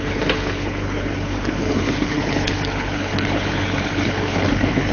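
Engine of a small loader running steadily, a low mechanical drone that grows slightly louder near the end as the machine approaches.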